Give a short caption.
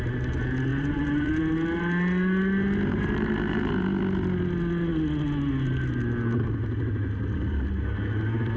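Racing go-kart engine at race pace, its pitch climbing along the straights and dropping for the corners.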